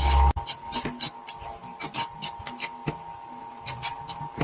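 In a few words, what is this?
spatula in wok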